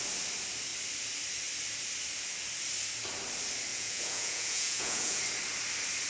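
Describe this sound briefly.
Steady loud hiss of steam and vapour around a hydraulic closed-die forging hammer.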